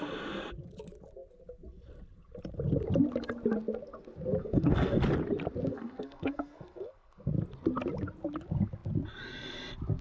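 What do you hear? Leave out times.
Scuba diver breathing through a regulator underwater.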